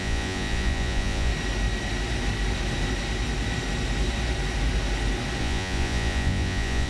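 Steady, loud machine roar with a constant high whine and a low rumble underneath: an aircraft generator running on the test rig, powering the damaged wire harness.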